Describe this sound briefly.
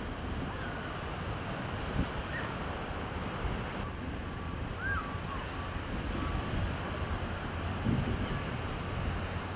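Steady rush of surf and gushing water, with the low drone of bulldozer diesel engines running underneath.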